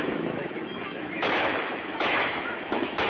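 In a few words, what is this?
fireworks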